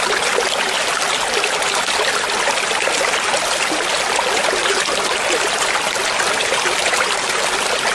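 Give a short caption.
Shallow water trickling and flowing: a steady, even hiss with faint small crackles.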